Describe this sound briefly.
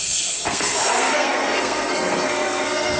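Metal clinks and knocks of a gear blank being fastened onto a gear-cutting machine's arbor.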